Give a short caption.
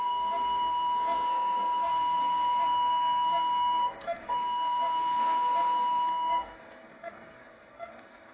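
Electrosurgical (diathermy) unit's activation tone.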